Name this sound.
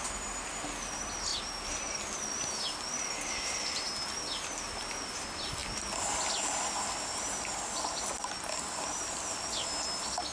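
bird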